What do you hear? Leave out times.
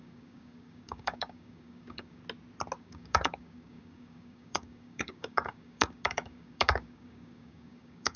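Typing on a computer keyboard: irregular runs of sharp key clicks.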